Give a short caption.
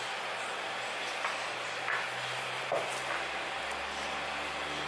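A handful of short, sharp taps or clicks at uneven intervals over a steady low hum of room noise.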